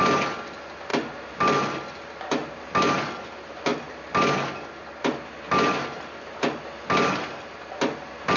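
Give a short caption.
Junttan PM25 piling rig's hammer driving a concrete pile.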